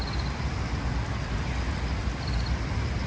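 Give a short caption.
Fountain water running down a stone cone into a shallow pool, a steady wash of splashing water over a low rumble.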